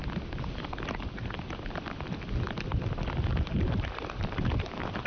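Heavy rain from a downpour, with drops striking close by in many sharp taps over a steady hiss. A low gusty rumble rises a few times around the middle.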